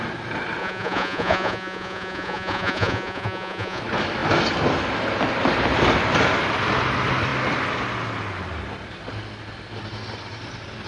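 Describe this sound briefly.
Streetcar running along the track: a steady rumble with wheels clicking over rail joints.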